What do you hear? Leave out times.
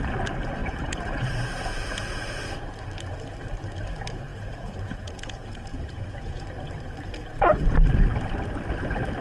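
Scuba regulator breathing heard underwater through a GoPro housing.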